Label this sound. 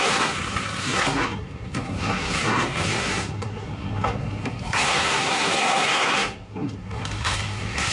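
impact wrench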